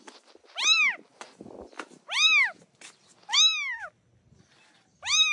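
Newborn kitten mewing five times, roughly every one and a half seconds: high, thin cries that each rise and fall in pitch.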